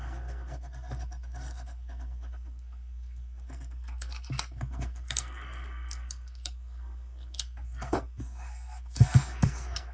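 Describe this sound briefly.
Craft knife blade cutting a sticker strip on a paper page: soft scratchy cutting strokes.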